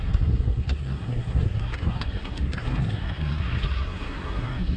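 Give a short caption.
Wind buffeting the microphone while a mountain bike runs fast downhill over a dirt trail: a steady rumble from the tyres and terrain, broken by frequent sharp clicks and knocks.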